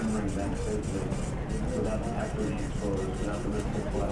waiting at the airport
2010 04 25 waiting in the denver airport for a flight to san francisco.